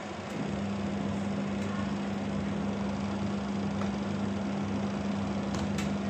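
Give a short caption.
Realme TechLife 7 kg semi-automatic washing machine running.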